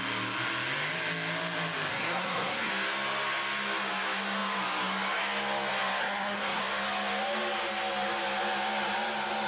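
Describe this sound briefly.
A pulling vehicle's engine running loud at high revs under load.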